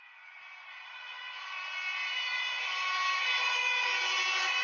Sound effects > Vehicles
Multiple firetrucks were rushing to a vehicle that was emitting smoke inside of a parking garage. I recorded two trucks passing right in front of me while I was standing at an intersection. You can hear that the first truck has a slower siren than the second one. A few things surprised me about this recording: 1. The iPhone's Voice Memo app clearly has a really solid limiter built in, that kept the very loud siren sound from clipping. 2. Perhaps less surprising, but not a lot of bass of the passing trucks and cars was captured. So I got the idea, why not isolate the sirens even more?